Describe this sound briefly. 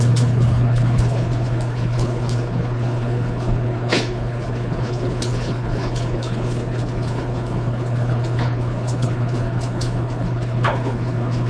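A detection dog sniffing in quick bursts as it searches, its claws clicking on a tiled floor.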